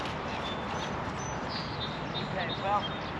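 Steady light wind noise over an open field, with a few faint high chirps about a second in and faint short bits of voice near the end.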